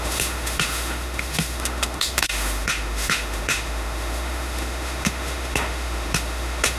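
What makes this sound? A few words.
machete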